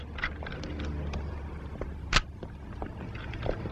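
A camera shutter clicks sharply once about two and a half seconds in, with a few lighter clicks before it, over a steady low rumble.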